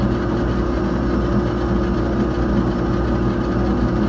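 Laser engraving machine running steadily while engraving a glass bottle held on a rotary attachment, its laser head shuttling rapidly back and forth. A steady mechanical hum with a constant higher whine.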